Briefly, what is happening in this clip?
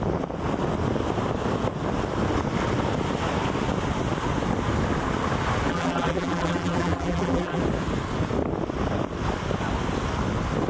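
Steady wind buffeting the microphone, over the rush of waves and water.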